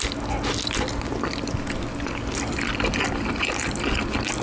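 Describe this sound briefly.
Close-miked biting, tearing and chewing of an air-fried, pepper-seasoned chicken drumstick, with repeated sharp bites through the meat and skin and wet chewing between them.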